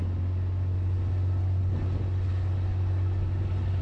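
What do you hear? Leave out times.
John Deere 750L crawler dozer working, its engine running steadily.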